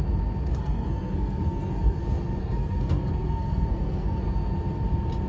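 Airbus A319 cabin noise while taxiing: a steady low rumble from the engines and rolling gear, with a steady high whine running through it and a few faint rattles.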